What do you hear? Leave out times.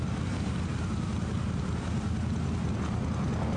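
ATV engines running hard under load in deep mud, their pitch rising and falling as the throttle is worked.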